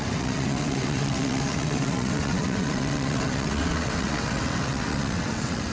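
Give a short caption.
Inside a 2008 MAN Lion's Classic CNG city bus under way: the drive runs with a loud whine that rises and falls in pitch several times as the bus speeds up and slows down, over the engine's steady rumble. The uploader calls it a noisy differential and ties it to the bus's ZF Ecomat drivetrain.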